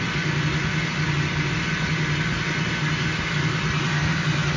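Copeland reciprocating compressor running steadily with a low hum and a hiss over it, its motor turning but not pumping: a broken mount has snapped the discharge line off inside the shell.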